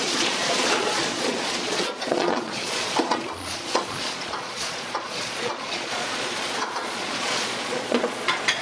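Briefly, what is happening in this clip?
Steel wok on a high gas burner hissing and sizzling, with steam rising off the hot pan.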